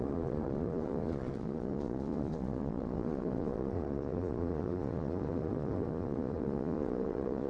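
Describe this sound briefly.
Optare Solo single-deck diesel bus heard from inside the saloon while under way: steady engine and road noise.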